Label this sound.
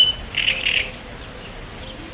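bird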